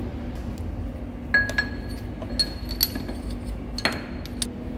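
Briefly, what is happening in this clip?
Metal clanks and clinks of steel tools being handled while a lathe is set up: a chuck key turning in the lathe chuck and a boring bar being fitted in the tool post.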